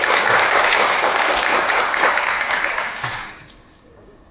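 A group of people applauding with many quick hand claps. The applause dies away about three and a half seconds in.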